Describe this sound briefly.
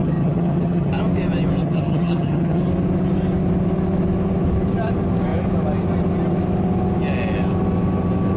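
Inside a 2003 New Flyer DE40LF hybrid bus at highway speed: the Cummins ISB diesel pulls steadily under the Allison EP40 hybrid drive.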